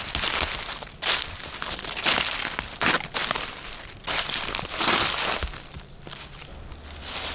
Culliford Tree Barrows, Dorset, UK - walking in leaves
Part of the Sounds of the Neolithic SDRLP project funded by The Heritage Lottery Fund and WDDC.